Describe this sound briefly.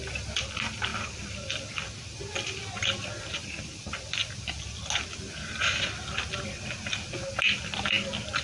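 Close-miked chewing and biting of a mouthful of rice, egg curry and raw cabbage leaf.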